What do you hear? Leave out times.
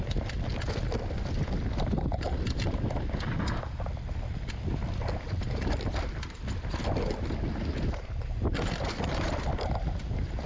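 Mountain bike riding fast down a rooty, rocky dirt trail: wind buffeting the microphone over a steady rumble of tyres on dirt, with frequent clatter and knocks as the bike hits roots and rocks.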